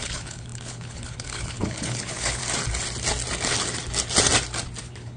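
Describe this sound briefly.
Clear plastic wrapping crinkling and rustling as it is handled and pulled off a hand tool.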